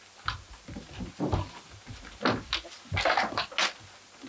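Irregular knocks, thuds and scuffs of stage furniture and props being picked up, set down and shifted, busiest and loudest a little past the middle.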